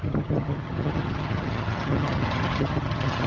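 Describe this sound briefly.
A small boat's outboard motor running steadily with a low, even hum.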